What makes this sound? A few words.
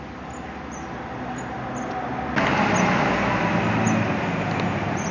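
long-tailed tit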